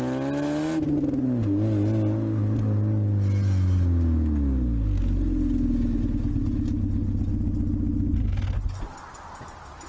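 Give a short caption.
Alfa Romeo GTV engine heard from inside the cabin while driving, its note climbing and falling back again and again with throttle and gear changes.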